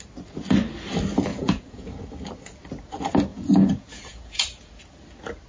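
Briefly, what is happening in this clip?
Gloved hands handling the parts of a dismantled hot glue gun: scattered soft knocks and clicks of plastic and metal pieces being moved.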